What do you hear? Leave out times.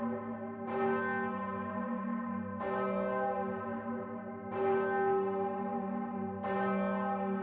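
Large bronze Grassmayr church bells swinging in the belfry, heard from inside the tower.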